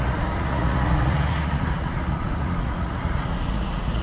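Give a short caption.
Volvo FM4 truck's diesel engine running under way.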